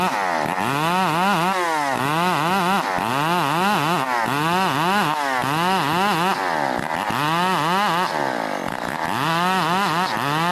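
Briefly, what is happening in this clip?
Chinese-made copy of a STIHL 070 two-stroke chainsaw ripping a log lengthwise into boards.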